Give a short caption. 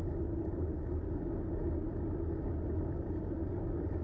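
Steady low rumble of wind and road noise on a bicycle-mounted camera while riding along a bike lane.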